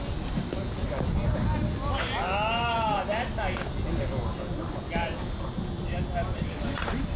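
A softball bat hits a pitched ball once near the end: a single sharp crack, the loudest sound here. About two and a half seconds in, a voice calls out in one long drawn-out shout, with scattered talk around it.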